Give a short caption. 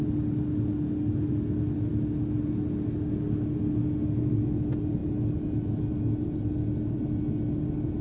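Cabin noise inside an Airbus A330-900neo climbing after takeoff: a steady, loud rumble of the Rolls-Royce Trent 7000 engines and airflow, with a steady hum over it.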